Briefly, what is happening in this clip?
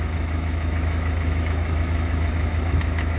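Car engine idling with a steady low hum.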